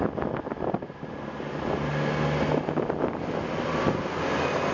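Comeng electric suburban train coming into a station platform, its wheels and traction equipment running in a steady noise that grows louder from about a second in as it nears.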